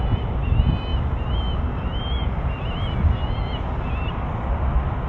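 A small bird calling over and over in short whistled chirps that rise and fall, about two a second, stopping about three seconds in. Under it runs a steady low rumble.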